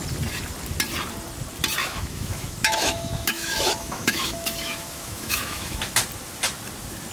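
Perforated metal spatula stirring egg masala curry in a kadai, clicking and scraping against the pan over and over, while the thick gravy sizzles.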